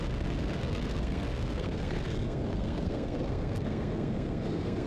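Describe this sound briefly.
Snowmobile running steadily at speed, its engine drone mixed with heavy wind buffeting on the microphone; loud throughout.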